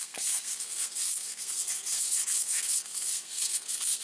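A stack of cardboard trading cards being handled and fanned out in the hands, the cards sliding and rubbing against each other in a continuous rustle made of many quick strokes.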